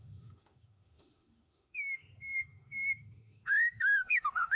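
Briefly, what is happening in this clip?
White-rumped shama (murai batu) singing.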